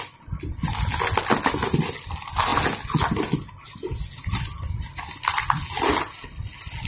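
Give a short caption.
Plastic wrap crinkling and rustling, with cardboard and packing foam scraping, as a shrink-wrapped wooden serving tray is lifted out of its box and handled.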